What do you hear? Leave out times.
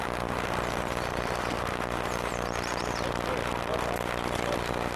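Steady hiss with an electrical hum and crackle, typical of the audio track of an old analog camcorder; no single event stands out.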